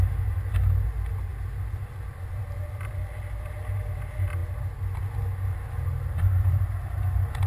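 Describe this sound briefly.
Wind buffeting the microphone of a camera hanging under a high-altitude balloon: a low, gusting rumble that swells and eases, with a few light clicks from the rig.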